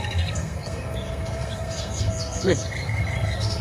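Small birds chirping: a quick run of high, downward-sweeping notes about two seconds in, then four short, even notes, over a steady low background rumble.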